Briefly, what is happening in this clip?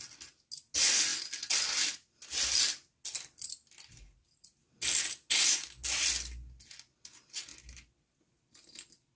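Small plastic mini building bricks clicking and clattering in irregular bursts as hands spread and sort a loose pile of them on a mat.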